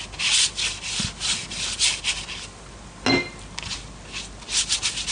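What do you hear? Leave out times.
A large watercolour brush is swept over the paper to wet the whole sheet, making soft, hissy brushing strokes in short runs.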